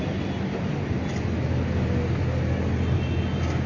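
Steady outdoor background noise with a low, even hum, like traffic or an idling engine nearby.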